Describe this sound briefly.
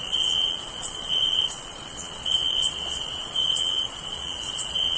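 Crickets chirping.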